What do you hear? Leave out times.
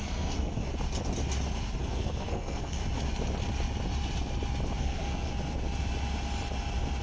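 Hyundai 210 crawler excavator's diesel engine running as it works on the mound, heard as a steady low rumble with faint scattered clanks.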